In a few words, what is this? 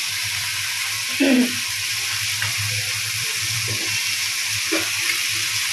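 stir-frying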